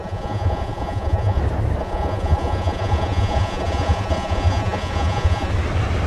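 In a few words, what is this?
train horn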